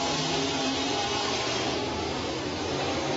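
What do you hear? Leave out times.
Several dirt-track super truck engines running together as the field laps the oval, heard from a distance as a steady mix of engine notes that shift slightly in pitch.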